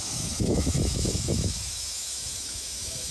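Steady hiss of compressed nitrogen in the pneumatic air lines of a home-built pontoon rig, with low thumps about half a second in and again near the end.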